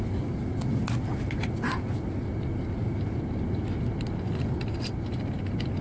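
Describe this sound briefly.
Light metallic clinks and clicks of pistons and connecting rods being handled on a steel workbench, over a steady low background hum.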